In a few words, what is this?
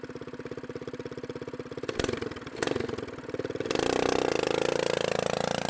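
go-kart engine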